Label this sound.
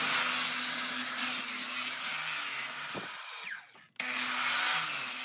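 miter saw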